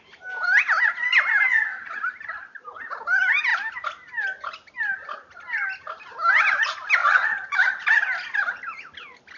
Soundscapes > Nature
Heavily processed recording of birdsong, primarily Currawongs, during mating season (Southern Hemisphere late August) on a warm and sunny day.